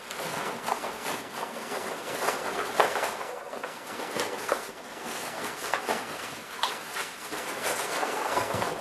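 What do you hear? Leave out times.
A dog rummaging in a gift box, rustling, crinkling and tearing crumpled brown packing paper in an irregular, continuous stream of crackles.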